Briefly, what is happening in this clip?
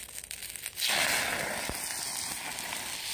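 Morel mushrooms frying in oil on a small iron griddle, sizzling and crackling.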